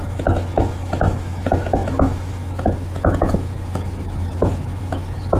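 Stylus tapping and clicking on a tablet while words are handwritten: a string of faint, short clicks at uneven spacing, two or three each second.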